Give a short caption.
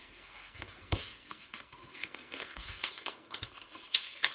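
Paper rustling and scraping as hands rub and press glued paper strips flat onto card stock, with scattered small clicks and taps.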